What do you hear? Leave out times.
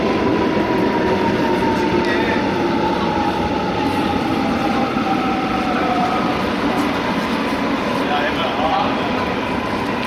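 Electric commuter train (EMU) pulling into the platform: a swelling rumble of wheels on rail as it comes in.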